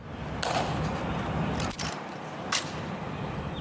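Steady outdoor background hiss that fades in at the start, with two sharp clicks about two seconds apart, the first under a second in and the second near three seconds in.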